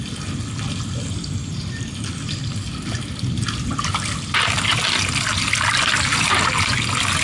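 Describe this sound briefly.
Water dripping and splashing lightly while fruit is washed by hand.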